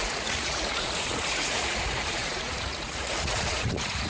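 Small waves lapping at a shingle shore under a steady wash of wind. Near the end, a few low thumps of wind buffet the microphone.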